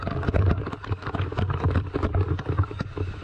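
Heavy cascade of falling water crashing into a pool and spraying straight onto the camera close up, a dense crackle of drops over a loud low rumble.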